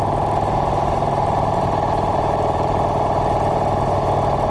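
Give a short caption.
Motorcycle engine running steadily at cruising speed while pulling uphill, heard from on the bike.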